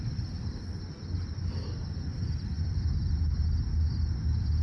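Insects chirring steadily in a high, even band, over a low rumble of wind on the microphone that grows a little louder in the second half.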